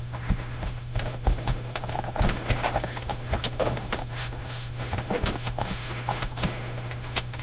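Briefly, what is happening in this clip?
Scattered light clicks, taps and rubbing from hands closing, pressing down on and lifting the clear plate of a stamp positioning tool, with a steady low hum underneath.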